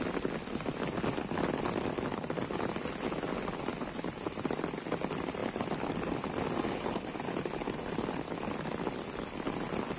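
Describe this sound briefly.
Heavy, steady downpour of rain falling on leaves, grass and waterlogged ground.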